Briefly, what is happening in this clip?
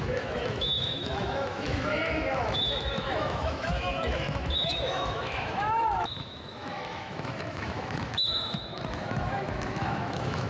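Gym floor activity.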